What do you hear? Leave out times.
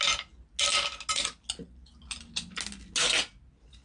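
Close-up eating of steamed shellfish: chewing, with many sharp, irregular clicks of metal chopsticks against shells and the dishes.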